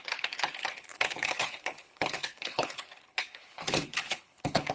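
A completed cardboard jigsaw puzzle shaken hard and coming apart: a dense crackle of pieces snapping loose and rustling, with a louder flurry of clatters near the end as pieces hit the table.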